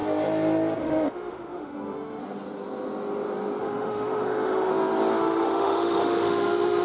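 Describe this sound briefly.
Historic Group A racing saloon's engine revving hard up a climb, its pitch rising and dropping back with each gear change.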